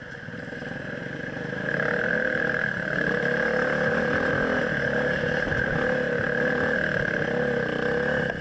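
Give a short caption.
Dirt bike engine running under the rider, revving up and easing off over rough single-track trail.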